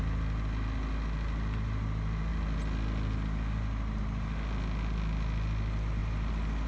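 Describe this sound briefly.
Fishing boat's engine running steadily.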